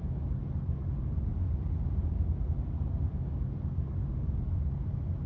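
Steady low rumble of road and engine noise heard inside the cab of a Ram pickup truck travelling at highway speed.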